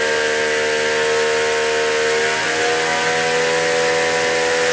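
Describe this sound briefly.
Artus air-cooled 87 cc model V12 engine, running on methanol with 15% nitromethane, holds steady at high revs.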